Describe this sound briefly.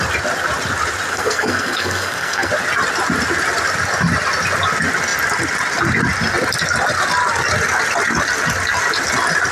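Steady rain falling, with water pouring off the edge of a roof and scattered drops tapping throughout.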